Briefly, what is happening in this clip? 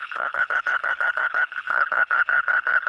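Toad giving its male mating call: a fast, steady pulsed trill that goes on without a break.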